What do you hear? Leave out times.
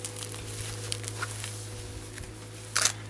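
Clothes, bags and a neoprene wetsuit being handled and pulled out of a van.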